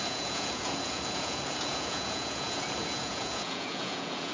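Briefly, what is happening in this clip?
Oil filter production machinery running: a steady mechanical din with a thin high whine.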